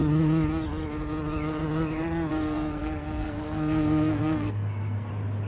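A flying insect buzzing: a steady wingbeat buzz that wavers slightly in pitch and stops abruptly about four and a half seconds in, leaving a faint low hum.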